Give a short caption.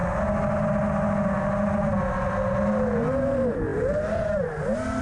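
FPV freestyle quadcopter's brushless motors and propellers whining.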